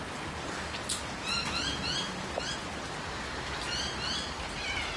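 Border collie whining softly: two runs of short, high-pitched whimpers, several a second, starting about one and a half seconds in. A couple of light clicks come before them.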